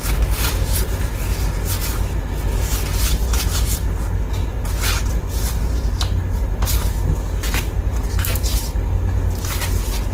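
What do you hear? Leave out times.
Paper and stationery being handled for a journal spread: irregular crisp rustles and light taps throughout, over a steady low hum.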